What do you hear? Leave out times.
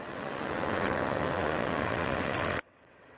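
Steady rush of sea water and wind buffeting the microphone, as heard from a boat on open ocean.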